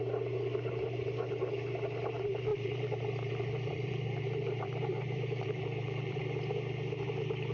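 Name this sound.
underwater noise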